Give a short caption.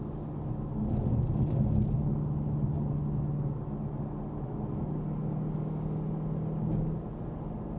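Car driving at about 50 mph, heard from inside the cabin.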